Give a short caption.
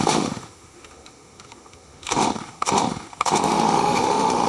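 Zenoah G26 two-stroke gas engine of an RC helicopter being started: a few short bursts as it is cranked.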